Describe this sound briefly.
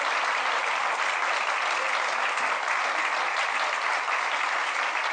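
Audience applauding, a steady, loud clapping that does not let up.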